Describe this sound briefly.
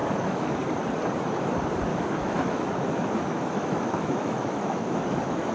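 Steady rush of a flowing river, with a few brief sharp clicks over it.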